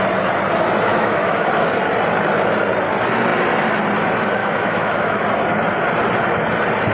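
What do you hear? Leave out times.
Toyota Land Cruiser hardtop's engine running steadily as the 4x4 drives along a rough dirt track.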